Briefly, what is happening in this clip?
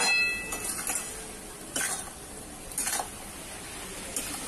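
Metal spatula stirring and scraping ash gourd curry around a metal wok, in irregular strokes over a steady sizzle of frying in ghee.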